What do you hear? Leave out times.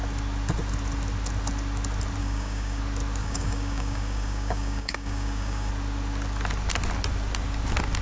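Computer keyboard typing.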